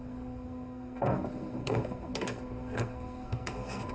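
A 3D-printed plastic fan grill is handled and fitted onto its housing, giving a series of sharp plastic clicks and knocks. They start about a second in, the first the loudest, then come more lightly every half second or so. Under them runs the faint steady hum of the small 90 mm 12 V fan.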